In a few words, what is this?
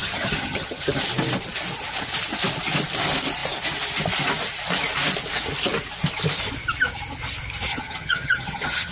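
poultry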